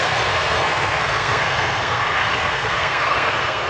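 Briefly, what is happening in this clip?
Boeing 787-9's General Electric GEnx turbofan engines. First a steady whine over a hiss.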